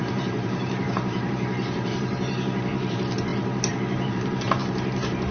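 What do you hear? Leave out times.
Light clicks and knocks of the plastic housing and internal parts of a battery strapping tool being handled and fitted together.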